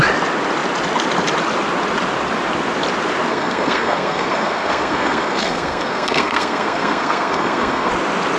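River current rushing steadily over stones, with a few brief sharp ticks near the middle and end.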